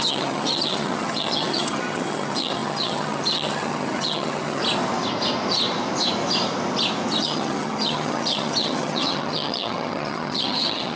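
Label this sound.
sparrow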